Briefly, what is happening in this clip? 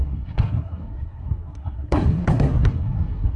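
Aerial firework shells bursting in quick succession: sharp booms, each trailing a low rumble, coming in dense volleys that swell and ease off.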